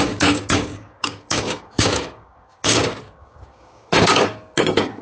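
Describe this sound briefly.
Hammer tapping on a screwdriver held against the bendix drive of a Paris Rhone starter clamped in a vise: dozens of quick metal-on-metal taps in short runs, several leaving a thin metallic ring.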